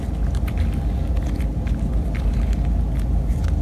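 Clay slime being stretched and pulled off a tabletop by hand, giving a scatter of faint sticky clicks and small pops over a low steady hum.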